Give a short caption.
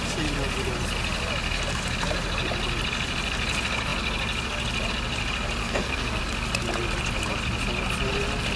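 A steady, low engine drone, with faint distant voices.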